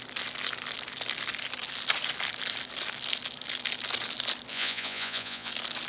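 Clear plastic packaging bag crinkling and crackling continuously as it is handled and pulled open by hand.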